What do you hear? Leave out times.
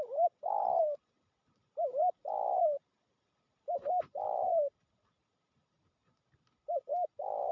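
Spotted dove (tekukur) cooing.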